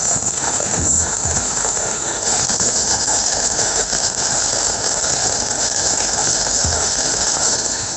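Hand-cranked burr coffee grinder crushing whole coffee beans as the crank is turned: a steady, gritty crunching and rattling that stops near the end.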